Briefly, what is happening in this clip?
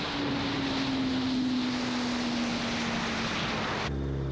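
Suzuki Hayabusa inline-four engine pulling hard at speed under heavy wind rush.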